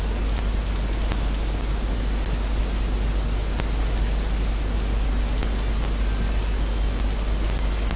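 Computer mouse clicking, single clicks and quick double clicks every second or so, over a steady low electrical hum.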